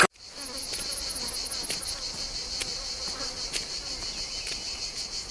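Insects chirping in the dry-country heat: a steady high buzz with rapid, very high chirps coming in two spells, about seven or eight a second, one early on and one near the end.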